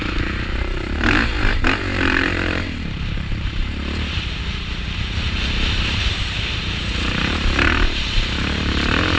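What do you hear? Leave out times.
Motocross bike engine revving hard and easing off again and again, its pitch rising and falling through the gears, heard from the rider's helmet with a steady low wind rumble and scattered knocks and clatter from the rough track.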